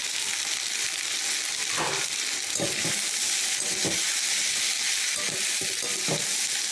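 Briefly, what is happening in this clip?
Freshly chopped okra sizzling in hot oil in a kadai, with a spatula stirring and scraping the pan now and then.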